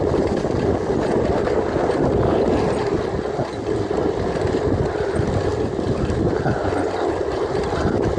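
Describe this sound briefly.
Steady wind rush and tyre noise from an e-bike riding along a paved road.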